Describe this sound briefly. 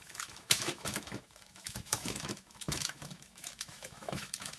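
A small dog scrambling in a clear plastic storage bin packed with wrapping-paper rolls. The plastic and paper give irregular crinkling, rustling and clattering knocks as it climbs in and shifts about.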